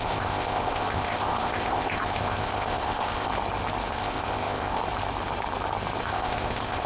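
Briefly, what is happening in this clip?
Chilli bubbling as it cooks: a steady hiss of many small popping bubbles.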